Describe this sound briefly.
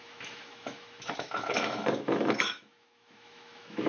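Woodworking workshop noises: knocks and short runs of tool noise that stop and start abruptly, over a faint steady hum.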